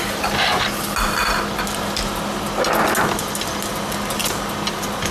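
Scattered metallic clinks and knocks of a meat fork against an oven's wire rack and metal tray as a roast chicken is lifted out, with one short scraping rush about two and a half seconds in.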